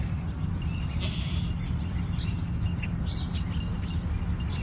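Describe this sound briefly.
Chickens in a run giving short, scattered calls and chirps over a steady low hum.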